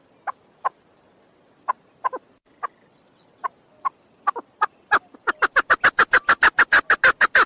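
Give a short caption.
Female chukar partridge calling: a few scattered sharp clucks.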